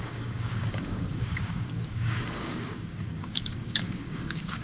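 A steady high-pitched insect drone, with scattered light clicks and rustles from about halfway in as a fish is unhooked by hand.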